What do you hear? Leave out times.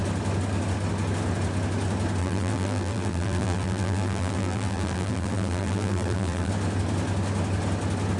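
Twin diesel engines of a Tamar-class lifeboat running steadily, a loud deep drone.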